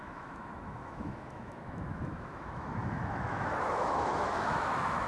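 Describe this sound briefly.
Airbus A319-111's twin CFM56 turbofan engines at take-off thrust as the jet climbs away, a steady rushing jet noise.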